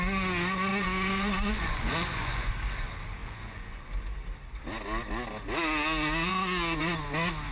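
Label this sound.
dirt bike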